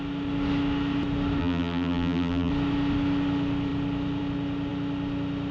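Tow truck's engine running at idle: a steady hum with one constant tone over a low rumble.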